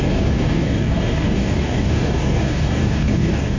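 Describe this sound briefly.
Helicopter engine and rotor noise heard from inside the cabin in flight: a loud, steady low drone with a thin high whine running above it.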